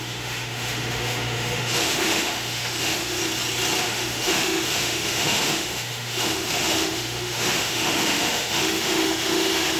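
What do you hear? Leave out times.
TAKYO TK3000 electric feed chopper running with a steady motor hum, its slicing and chopping blades shredding green plant stalks in irregular loud surges as they are fed into the hopper.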